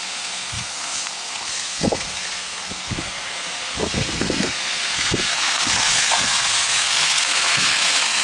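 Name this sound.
car tyres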